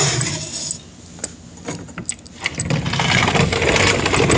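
Scattered light clicks and rattles over rustling handling noise, as a window screen and curtain are handled close to the microphone.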